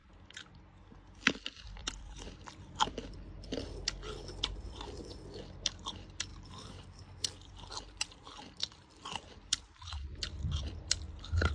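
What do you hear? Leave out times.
Close-up crunching and chewing of fresh green jujubes.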